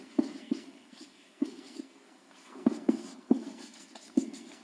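Marker pen writing on a whiteboard: a run of short, irregular taps and scratches, about two a second, as letters are drawn.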